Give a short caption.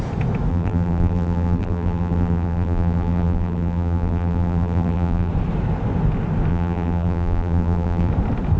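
Steady low rumble of a car's engine and tyres on the road, heard from inside the cabin while driving along a city street.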